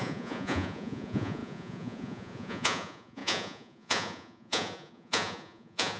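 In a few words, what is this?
hammer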